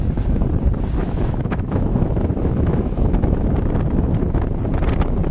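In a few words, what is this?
wind noise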